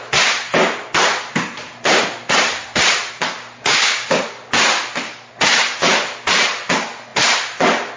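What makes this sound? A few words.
whip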